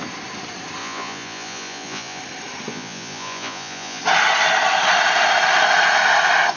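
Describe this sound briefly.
GWR 2884-class 2-8-0 steam locomotive No. 3822 letting off steam in a loud, steady hiss.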